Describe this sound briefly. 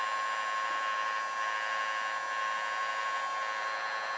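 Heat gun running steadily: an even rush of air with a steady high whine from its fan motor.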